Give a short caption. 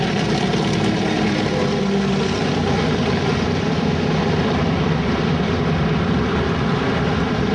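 Grumman F7F Tigercat's twin Pratt & Whitney R-2800 radial engines running at low power as the aircraft taxis, a steady, even engine sound with propeller noise.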